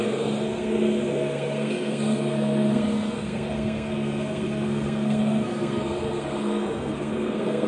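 Electric cylindrical-brush carpet cleaning machine (CRB) running steadily as it is pushed over wet carpet, its motor and brushes giving a constant low hum.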